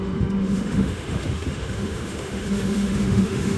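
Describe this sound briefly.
A click.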